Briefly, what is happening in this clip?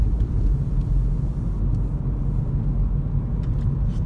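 Steady low rumble of tyre and road noise inside the cabin of a moving Toyota Auris Hybrid.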